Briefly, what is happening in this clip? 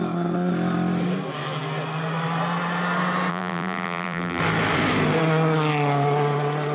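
Rally cars on a tarmac special stage, one after another, engines revving hard. The pitch climbs and drops again and again as the drivers go up and down through the gears and lift for the bends.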